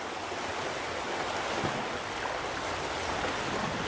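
A steady rushing of wind and surf, with the faint low drone of an approaching trophy truck's engine slowly growing louder under it.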